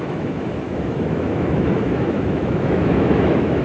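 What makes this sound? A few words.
ocean waves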